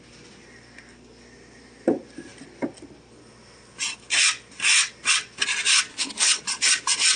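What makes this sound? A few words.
brush on screen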